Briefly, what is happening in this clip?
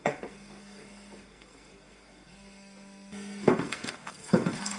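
Glasses, plates and cutlery being set down on a table: a run of light clinks and knocks.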